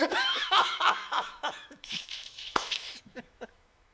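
Men laughing, the laughter strongest in the first two seconds and then trailing off into shorter chuckles, with one sharp click near three seconds in.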